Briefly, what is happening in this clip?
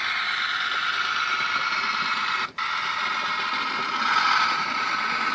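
Model DB Class V 90 diesel locomotive running along the track: a steady mechanical running sound with a few high steady tones.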